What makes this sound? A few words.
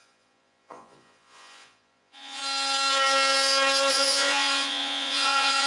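router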